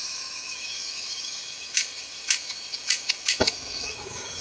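Propane hissing faintly and steadily out of an unlit burner nozzle once the cylinder valve is opened. About two seconds in, a quick series of sharp clicks from the valve and regulator fittings being handled ends in a duller knock.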